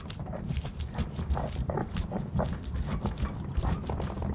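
Stone pestle grinding and scraping on a flat stone grinding slab (ulekan), crushing chillies and garlic into a spice paste in quick, irregular strokes.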